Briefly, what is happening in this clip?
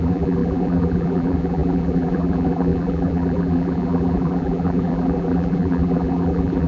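Steady cabin noise of a jet airliner in cruise, heard inside the cabin: an even, unbroken rush of engines and airflow, deepest and strongest low down, with a faint steady hum above it.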